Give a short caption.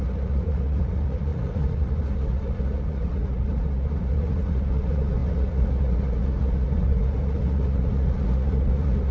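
Steady engine and road drone heard inside a moving vehicle at cruising speed.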